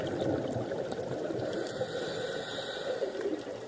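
Scuba regulator exhaust bubbles heard underwater: a diver exhaling, a long bubbling rush.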